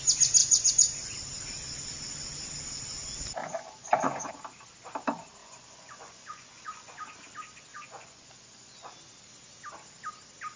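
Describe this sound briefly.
Insects keep up a steady high-pitched buzz.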